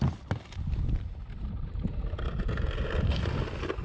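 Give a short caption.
Wind rumbling on the microphone and winter-jacket fabric rustling close by as the wearer moves on the ice.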